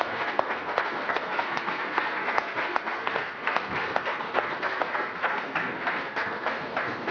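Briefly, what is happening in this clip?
Audience applauding: dense clapping from many hands that breaks out suddenly and keeps up at a steady level.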